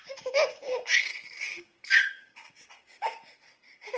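A baby laughing in a string of short bursts, loudest near the start and again about two seconds in.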